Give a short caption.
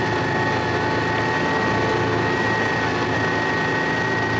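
Engine of a small tracked carrier hauling a load of lumber, running steadily with an even whine as it drives along, heard from the operator's seat.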